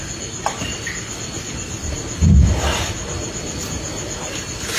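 Crickets chirping in a fast, steady pulse, with a low thud about two and a half seconds in and a short crackle near the end.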